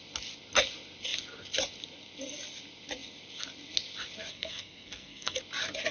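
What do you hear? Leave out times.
Wooden spoon stirring and scraping melting sugar around a stainless steel pan.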